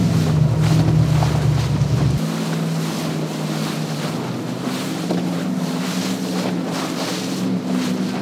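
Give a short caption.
Sound on the water around racing sailing yachts: wind and water noise with a steady engine drone from motorboats and scattered shouted voices.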